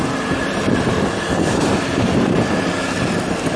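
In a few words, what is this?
wind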